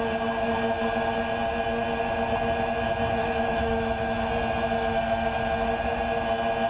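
X580 quadcopter's electric motors and propellers whining steadily in flight, heard from the camera mounted on its frame: several steady tones that waver slightly in pitch, over a rushing noise.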